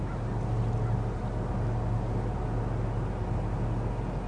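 Steady low drone of a boat's diesel engine, an even hum that holds without change, with a faint wash of noise above it.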